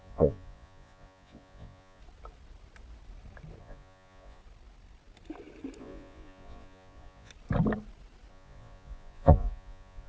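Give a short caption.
Underwater sound recorded by the filming camera: a low steady rumble with faint scattered clicks, broken by about six dull thumps and knocks.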